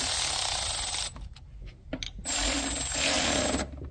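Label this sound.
power tool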